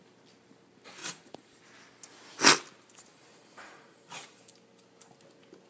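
Short breathy sniffs and snorts from a pet close to the microphone, four of them, with one much louder snort or sneeze about two and a half seconds in.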